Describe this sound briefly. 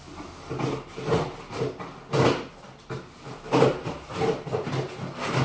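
Cardboard box and packaging being opened by hand.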